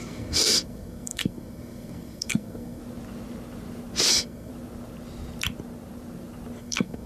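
Two short, sharp breaths through the nose close to a microphone, about four seconds apart, with a few faint clicks between them over a steady low hum.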